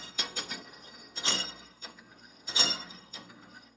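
Multi-station weight machine clanking with each repetition of a seated leg extension: sharp metallic knocks from the weight stack and its frame, about one every second and a half, with a few smaller clicks after the first.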